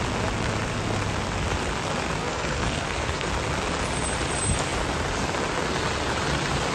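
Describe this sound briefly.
Steady rain falling on wet pavement and roofs, an even hiss, with a couple of brief low thumps.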